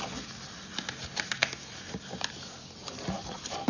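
A sheet of paper being folded in half by hand: rustling and crisp creasing, with short sharp crackles scattered throughout.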